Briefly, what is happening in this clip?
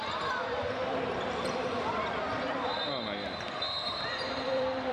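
Youth basketball game on a hardwood gym court: a basketball being dribbled amid a steady din of spectators' and players' voices.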